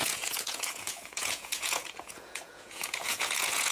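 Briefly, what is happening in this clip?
Paper bag crinkling and rustling as it is handled, in bursts.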